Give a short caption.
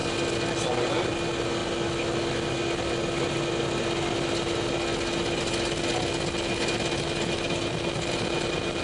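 Steady cockpit hum of an Airbus A319 on the runway.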